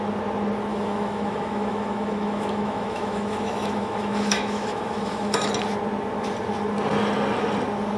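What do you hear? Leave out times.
Steel clamps and a small vise clinking and knocking against a steel welding table and workpiece as they are repositioned by hand: a handful of sharp metal clanks.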